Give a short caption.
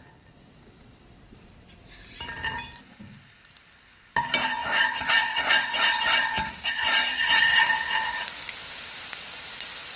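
Thick spicy chili sauce sizzling in a nonstick frying pan over high heat while a spatula stirs it.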